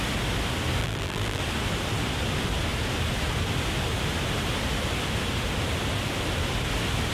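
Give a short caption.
Waterfall rushing steadily: a constant, even noise of falling water with no change in level.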